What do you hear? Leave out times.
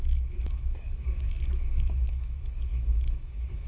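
Off-road 4x4 vehicle's low engine rumble with scattered knocks and rattles, typical of driving slowly over a rough trail.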